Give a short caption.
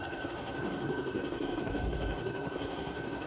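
Baby Lock embroidery machine stitching a tack-down line: a fast, steady needle rhythm with a constant motor whine.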